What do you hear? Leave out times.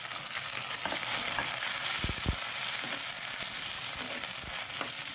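Tuway clams and garlic sizzling in a wok, with scattered clicks and scrapes of a spatula stirring them.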